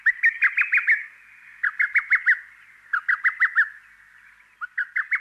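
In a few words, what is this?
bird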